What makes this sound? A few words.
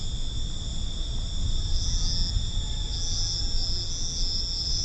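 rooster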